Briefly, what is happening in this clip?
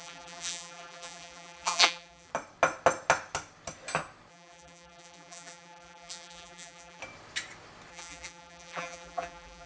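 A fork beating an egg in a small bowl.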